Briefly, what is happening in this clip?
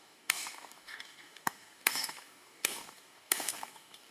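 A cleaver knocking against a giant sea snail's shell, chipping it open piece by piece.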